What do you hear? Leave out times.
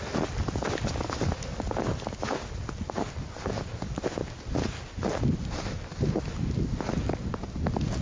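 Footsteps of boots trudging through deep fresh snow, a steady series of soft steps at walking pace.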